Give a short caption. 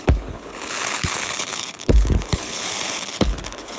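Consumer fireworks cake firing shot after shot from the ground.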